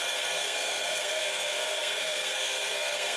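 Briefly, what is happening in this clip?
A steady machine whine over a hiss, like a small motor running.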